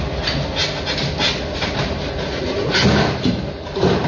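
Plastic and styrofoam freezer air-duct cover being pushed and slid into place by hand, with rubbing and scraping and two louder knocks about three and four seconds in.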